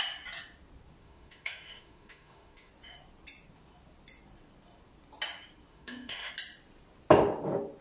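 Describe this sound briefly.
A metal fork clinking and scraping against a glass bowl, with scattered irregular clinks as marinade is scraped out over chicken in a foil baking tray.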